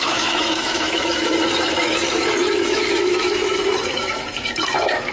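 Cold brew coffee concentrate pouring in a steady stream from a Takeya cold brew maker into a glass pitcher. The pour rises a little in pitch and tails off about four and a half seconds in.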